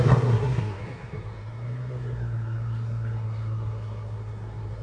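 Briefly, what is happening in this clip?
Koenigsegg Agera RS twin-turbo V8 revved in short blips while standing in neutral.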